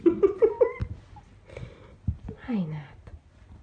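A woman laughing in a quick run of short bursts through the first second. Quieter scuffling follows, then one short falling cry near the end.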